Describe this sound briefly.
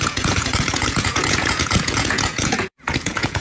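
Paintball markers firing in rapid strings of sharp pops, several guns at once.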